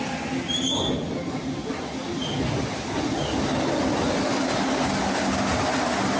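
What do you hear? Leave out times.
Rubber-tyred metro train arriving at the station.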